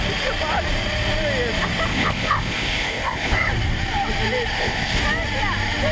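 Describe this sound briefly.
Zip-line trolley running along a steel cable, a loud steady rolling whirr mixed with wind rushing past the microphone, with short voice-like calls over it.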